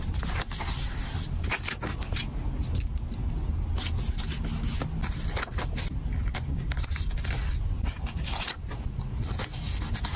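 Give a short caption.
Close-miked paper and sticker handling: sticker sheets rustling, stickers peeled from their backing and pressed and rubbed down onto a notebook page, in quick irregular crackles and scrapes over a steady low rumble.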